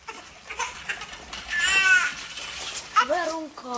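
Voice sounds without words: a loud, high cry that rises and falls about two seconds in, then shorter, lower vocal sounds near the end, with rustling and light knocks of movement before them.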